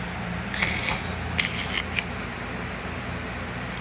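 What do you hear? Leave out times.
Steady low hum of room noise.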